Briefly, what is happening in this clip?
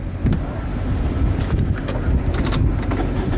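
Gusty wind buffeting the microphone: a steady low rumble broken by irregular sharp pops.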